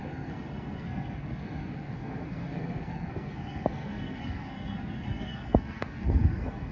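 Steady low rumble of city traffic heard from high above the street, with a few light clicks and a short low thump near the end.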